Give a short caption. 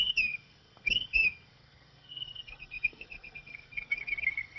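Whistled bird calls.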